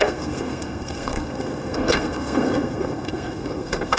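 Plastic vapor canister purge solenoid being pressed and worked down into the intake by gloved hands: low handling noise with three light, sharp clicks.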